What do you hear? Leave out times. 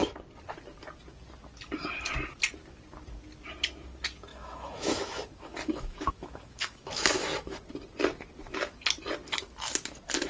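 Close-miked eating of rice in spicy pork-bone soup: wet chewing and smacking of the mouth, with many short sharp clicks from a spoon against the earthenware pot.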